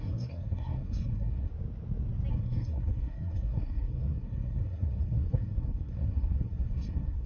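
Wind buffeting the microphone of a camera hanging under a parasail: a steady, gusting low rumble, with one sharp knock near the end.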